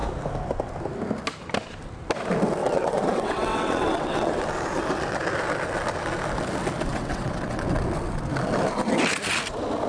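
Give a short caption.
Skateboard wheels rolling over stone paving tiles, broken by several sharp clacks and slaps of the board hitting the ground.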